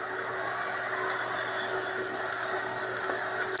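A few faint computer mouse clicks over a low steady hum, with a sharper click just before the end.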